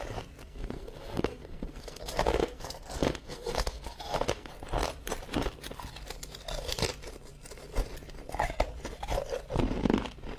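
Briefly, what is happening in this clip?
A person biting into and chewing ice close to a lapel microphone: a dense run of dry, squeaky crunches, one bite after another.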